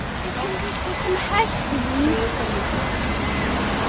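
Outdoor roadside ambience: a steady low rush of traffic noise, with faint voices of passers-by.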